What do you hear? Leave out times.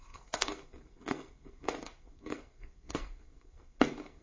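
A person biting into and chewing dry lumps of edible clay: a steady run of crisp crunches.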